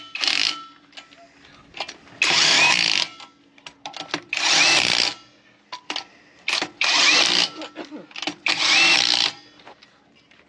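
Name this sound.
cordless driver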